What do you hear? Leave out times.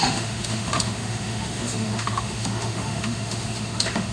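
Steady hum of a kitchen range hood fan, with occasional sharp clicks and scrapes of a metal cooking utensil against a wok as stir-fried noodles are tossed.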